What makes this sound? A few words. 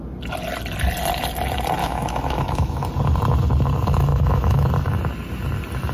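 pouring soda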